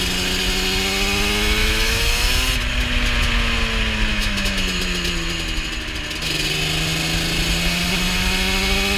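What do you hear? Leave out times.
Yamaha Banshee 350's parallel-twin two-stroke engine, fitted with Pro Circuit pipes, running under way with wind hiss. It holds a steady note while cruising.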